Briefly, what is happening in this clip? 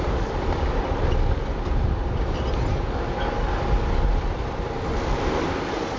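Crawler bulldozer's diesel engine running steadily under load as it pushes dirt and rock.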